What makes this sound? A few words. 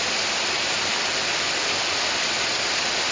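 waterfall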